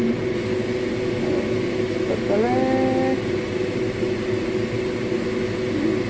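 Steady machine-like hum with a few held tones, like a fan running, and a short pitched, gliding sound about two and a half seconds in.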